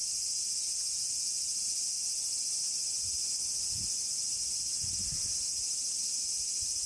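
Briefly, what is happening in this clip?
Insects chorusing in summer: a dense, steady high-pitched drone.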